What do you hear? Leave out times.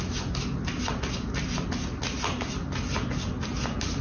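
A 32-card deck of playing cards being shuffled by hand, a soft, steady run of small card clicks as the cards slip over one another.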